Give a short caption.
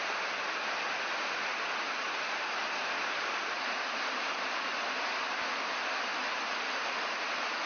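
Steady heavy rain, an even rushing noise that holds at the same level without a break.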